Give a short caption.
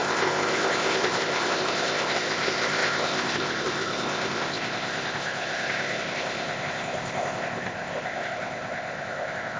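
A 2006 Suzuki C90T Boulevard's V-twin engine idling steadily.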